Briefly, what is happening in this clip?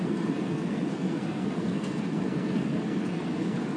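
Steady cabin roar of an Airbus A320 descending on approach: engine and airflow noise heard from inside the cabin over the wing, a low, even rumble with no change in level.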